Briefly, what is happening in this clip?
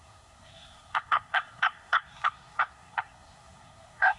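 Turkey yelping.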